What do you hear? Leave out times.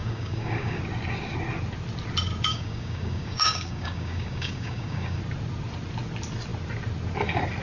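Close-miked eating: chopsticks clicking against a bowl, with instant noodles being slurped and chewed in between.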